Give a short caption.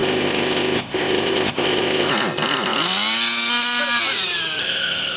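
Nitro glow engine of an Align T-Rex 600 RC helicopter buzzing.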